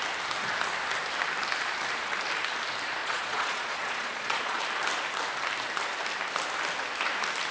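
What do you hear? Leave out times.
Concert hall audience applauding, a dense, steady clapping, with orchestra members on stage joining in.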